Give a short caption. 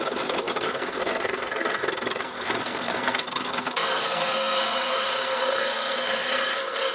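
Wood lathe spinning a square blank of old, partly rotten wood while a turning tool cuts it round.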